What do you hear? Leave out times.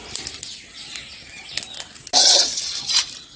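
Whole spices being dry-roasted and stirred in a hot, empty iron kadai: a run of short, sharp clinks and scrapes against the iron, bunched in two spells with quiet gaps between them.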